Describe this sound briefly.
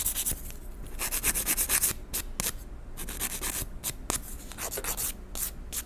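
White hand nail file rasping back and forth across the fingernail tips, filing the free edge into a sharper, pointed almond shape. The strokes come in short quick runs with brief pauses between them.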